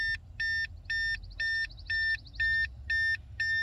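Simple Key programmer dongle in a 2013 Ram's OBD port beeping over and over, one steady high beep about every half second, with no pause between the groups of beeps.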